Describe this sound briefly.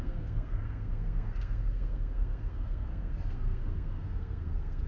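City street traffic: cars driving past, a steady low rumble of engines and tyres.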